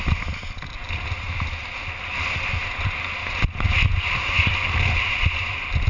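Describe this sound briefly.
Skis scraping and hissing over snow through a run of turns, the hiss swelling and fading, with wind buffeting the helmet camera's microphone as a gusty low rumble.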